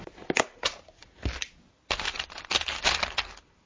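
Handling noise from small objects being moved: a few sharp knocks and clicks, then after a brief break about a second and a half of dense rustling and clattering.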